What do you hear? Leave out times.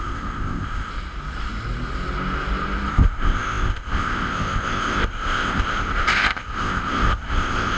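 Jet ski engine running under way, its pitch rising and falling as the throttle changes, with wind on the craft-mounted microphone and rushing water.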